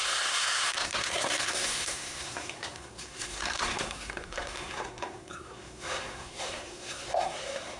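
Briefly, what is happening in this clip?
Kitchen preparation sounds.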